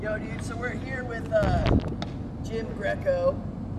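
Indistinct voices of people talking, with a loud low rumble about halfway through.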